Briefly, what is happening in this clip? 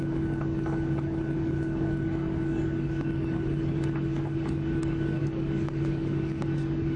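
Cabin noise inside a Boeing 737-800 taxiing on the ground: a steady hum from the CFM56 engines at idle and the cabin air, with two constant low tones and a fainter high whine, over a rumble from the wheels rolling on the taxiway.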